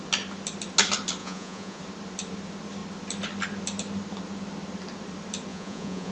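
Scattered clicks of computer keyboard keys, single and in small quick clusters, over a faint steady low hum.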